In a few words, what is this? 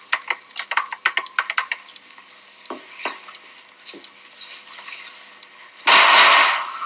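gunshot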